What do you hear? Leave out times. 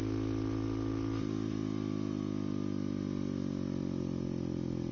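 2022 Kawasaki KLX300SM's single-cylinder four-stroke engine running under way. Its pitch glides up and down with the throttle through the bends and jumps abruptly several times.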